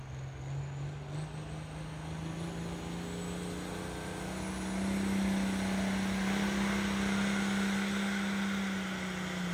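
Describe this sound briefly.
Turbocharged International diesel pulling tractor at full throttle, dragging a weight-transfer sled.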